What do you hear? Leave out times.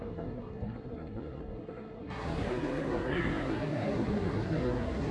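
Ocean surf breaking and washing over a rock ledge, with wind buffeting the microphone. The sound is a steady, loud rush.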